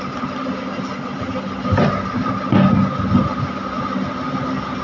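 A plastic action figure being handled on a wooden table: a few sharp clicks and knocks about two to three seconds in, over a steady background hum.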